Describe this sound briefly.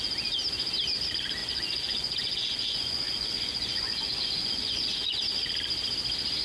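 Bush ambience.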